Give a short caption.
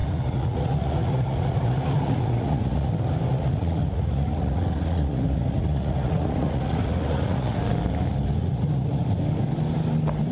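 Compact demolition derby car's engine running loud and revving up and down repeatedly, heard close up from on top of the hood.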